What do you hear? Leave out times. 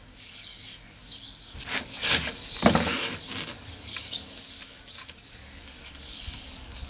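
Birds chirping throughout.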